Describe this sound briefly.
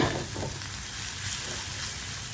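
Hot oil, heated to just below smoking point, sizzling as it hits grated garlic, seasoning powder, soy sauce and vinegar in a bowl.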